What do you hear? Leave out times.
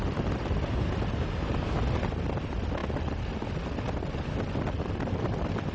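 Wind buffeting the microphone outdoors.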